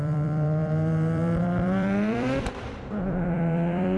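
Mazda RX-7's 13B-REW rotary engine under hard acceleration, its pitch climbing through one gear, then a sharp crack and a short drop as it shifts about two and a half seconds in, then climbing again through the next gear. The crack at the shift is typical of this rotary lighting unburnt fuel in its exhaust.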